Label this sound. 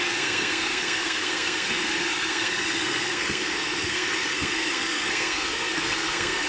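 hand mixer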